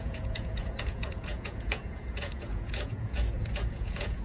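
Wooden toothpick tapping and scraping on a thin sheet of hard dalgona sugar candy, a quick irregular run of small sharp clicks, several a second, as it chips along the stamped heart outline.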